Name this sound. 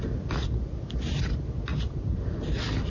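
trading cards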